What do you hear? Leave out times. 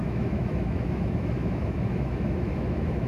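Steady road noise of a car cruising at motorway speed: tyre and engine rumble, deep and unchanging throughout.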